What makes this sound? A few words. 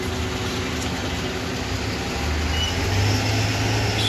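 shawarma grill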